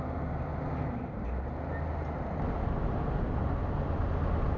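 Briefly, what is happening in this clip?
Bulldozer's diesel engine running steadily, with a deep, continuous drone.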